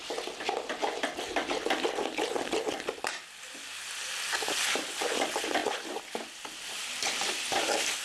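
Steel spoon stirring and scraping chicken liver and gizzard pepper fry in a metal kadai, clinking irregularly against the pan over a steady sizzle, with a brief lull about three seconds in.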